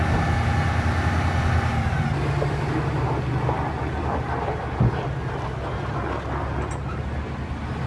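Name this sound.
tractor engine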